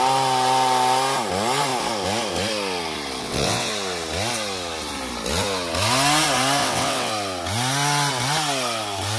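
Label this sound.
chainsaw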